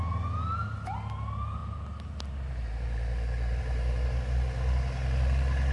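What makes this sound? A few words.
truck engine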